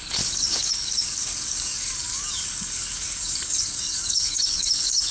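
Rural outdoor ambience with small birds chirping: quick runs of short high chirps, busiest about half a second in and again over the last second and a half. A single sharp click about half a second in.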